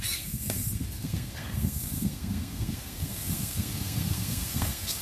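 Wind buffeting the microphone: an uneven, gusty low rumble, with a couple of brief crackles from banana leaves being handled.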